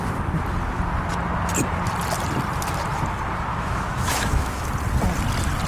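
Water splashing and sloshing as a hooked common carp is played at the surface and scooped up in a landing net, with water pouring off the net near the end. It sits over a steady rushing noise, and there is one sharp splash-like hit about four seconds in.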